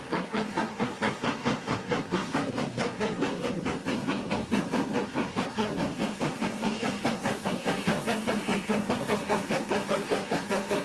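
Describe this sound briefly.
Ivatt class 2MT steam locomotive 46447 working under steam.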